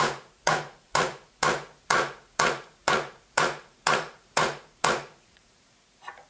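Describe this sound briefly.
A strip of abrasive cloth is pulled back and forth around a steel shaft, shoe-shine fashion, scouring the shaft. The rubbing comes in three runs of even strokes.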